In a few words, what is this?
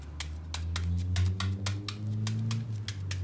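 knife chopping onion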